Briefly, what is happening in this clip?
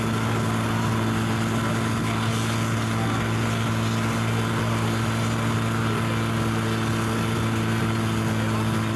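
Portable fire pump engine running flat out at a steady pitch, a constant loud drone while it drives water through the charged hoses to the nozzles. Voices shout over it.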